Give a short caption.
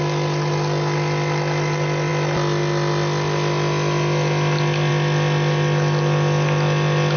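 A small electric appliance running with a steady hum and low buzz.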